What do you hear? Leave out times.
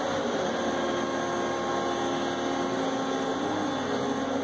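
Brokk remote-controlled demolition robot's electric-driven hydraulic system running steadily. Its whine shifts a little up and down in pitch as the arm and bucket move.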